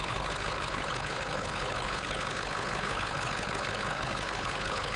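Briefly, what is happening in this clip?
Ford Power Stroke V8 turbo-diesel in a Super Duty truck, idling steadily with the hood open.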